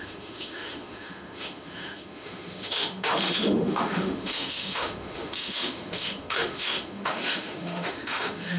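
Folding knife blade shaving and carving a wooden block by hand: a run of short, sharp cutting strokes, one or two a second, from about two and a half seconds in, with lighter scraping before that.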